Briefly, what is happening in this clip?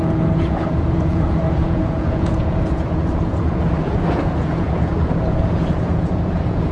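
Motor of a small open fishing boat running steadily as it passes, a low drone that slowly fades as the boat moves away.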